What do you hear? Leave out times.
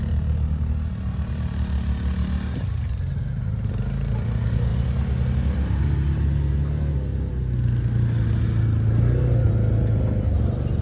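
Side-by-side utility vehicle's engine running while under way, its note rising and falling with the throttle.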